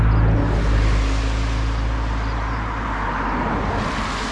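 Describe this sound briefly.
A motor vehicle passing by.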